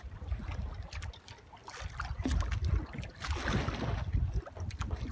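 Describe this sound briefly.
Wind rumbling on the microphone and water sloshing against a small boat's hull.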